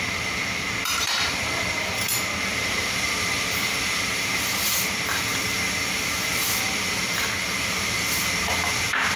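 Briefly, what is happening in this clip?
Coiled spring whisk beating eggs and milk in a bowl.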